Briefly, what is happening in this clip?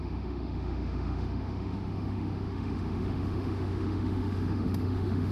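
Massey Ferguson tractor engine running steadily under load while pulling a two-bottom mouldboard plough.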